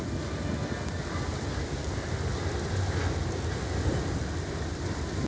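Heavy rain driven by gusting wind, with the wind buffeting the phone microphone as a dense, ragged low rumble under the hiss of the rain. It cuts off abruptly about five and a half seconds in.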